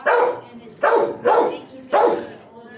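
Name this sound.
dog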